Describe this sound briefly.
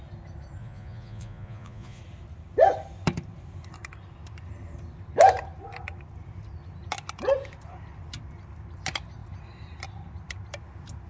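A liquid is poured into a large enamel pot.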